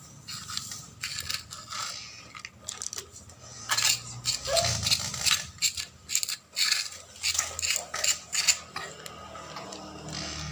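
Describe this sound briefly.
A metal spoon scraping and clicking against a stone grinding slab and a thin plastic bag crinkling as soft bait paste is scooped and packed into the bag, in many short irregular clicks and scrapes.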